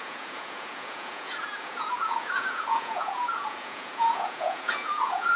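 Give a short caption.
Australian magpie singing a rambling run of short, varied warbles and whistled notes from its repertoire, over the steady hiss of rain on a tin roof.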